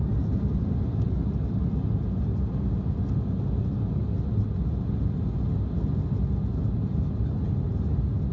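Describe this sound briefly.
Airliner's jet engines spooling up to takeoff thrust.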